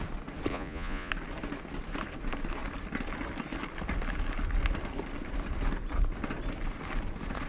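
Mountain bike rolling over a dirt trail: tyres crunching on gravel and rock, with irregular clicks and rattles from the bike, over a low rumble.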